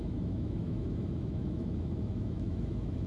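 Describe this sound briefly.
Boeing 737-800's CFM56 jet engines and the rumble of its wheels on the runway, heard from inside the cabin over the wing: a loud, steady, deep rumble as the airliner rolls along the runway.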